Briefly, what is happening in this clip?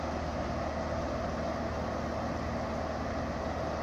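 A tractor-driven thresher running steadily while threshing: the tractor engine drives the thresher's belts and pulleys, with the drum and blower turning and straw and chaff blowing out through the machine.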